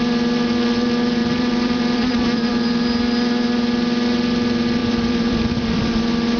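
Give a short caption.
Multicopter's electric motors and propellers whining steadily, heard up close from on board; the pitch steps slightly a few times as the throttle changes.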